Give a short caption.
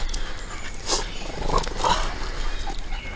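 Boston Terriers playing together, a dog-made scuffle of quick, short scuffs and clicks with the odd brief yelp-like sound.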